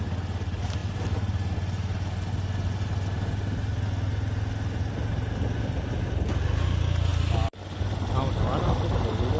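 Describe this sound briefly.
Steady low rumble of a moving vehicle with wind on the microphone.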